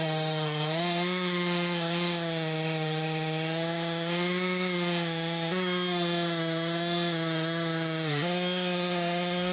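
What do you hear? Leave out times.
Husqvarna two-stroke chainsaw running at high revs while cutting through a red oak log.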